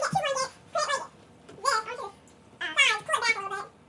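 A high-pitched voice speaking in short bursts with brief pauses between.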